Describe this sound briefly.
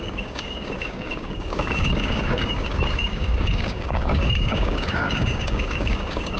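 Mountain bike riding down a dirt forest trail: tyres rumbling over dirt and stones, with the bike clattering and knocking over bumps and a steady high-pitched whine through most of it.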